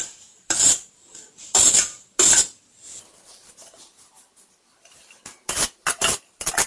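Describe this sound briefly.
Stainless steel plate scraping and knocking against a steel bowl as chopped herbs are scraped off it into the bowl.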